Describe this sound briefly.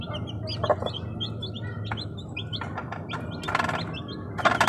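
Newly hatched Bangkok game-fowl chicks peeping over and over while their brooding mother hen clucks low and softly.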